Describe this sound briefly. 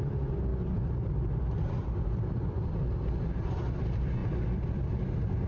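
Steady low rumble of road and engine noise inside a moving Nissan car's cabin.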